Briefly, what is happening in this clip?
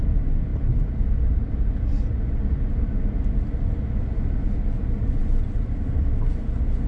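Car driving slowly along a street: a steady low rumble of engine and tyres on the road, swelling and easing a little as it goes.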